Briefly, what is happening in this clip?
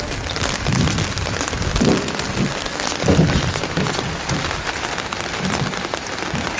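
Steady rain falling, with many separate drops ticking sharply close by.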